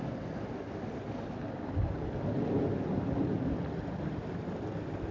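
Wind buffeting the microphone: a steady rushing noise, with a soft low thump about two seconds in.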